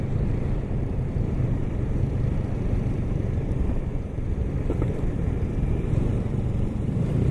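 Yamaha Lagenda motorcycle cruising at steady speed: a continuous engine drone mixed with wind and road noise.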